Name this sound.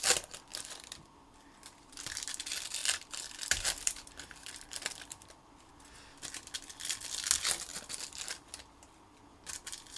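card pack wrapper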